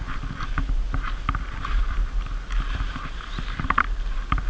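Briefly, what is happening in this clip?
Toboggan runners sliding and scraping over packed snow, with wind rumbling on the helmet or sled camera's microphone.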